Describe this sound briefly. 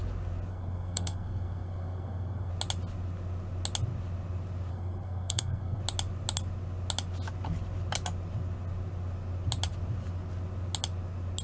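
Scattered, irregular clicks from someone working at a computer, some in quick pairs, over a steady low hum.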